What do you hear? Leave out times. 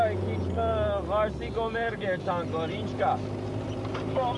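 A vehicle's engine drones steadily, heard from inside the cabin.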